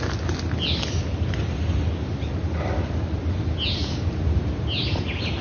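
Bird calling in the treetops: three short, high calls, about a second in, then twice close together near the end. A steady high insect buzz runs underneath.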